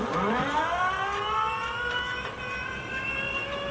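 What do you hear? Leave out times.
Sound-design score.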